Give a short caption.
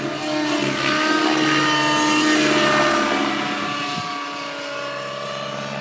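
RJX X50 radio-controlled helicopter's two-stroke glow engine, running on nitro fuel at high revs, with a whine that rises and falls in pitch as the helicopter climbs, dives and turns, growing louder and fainter as it passes.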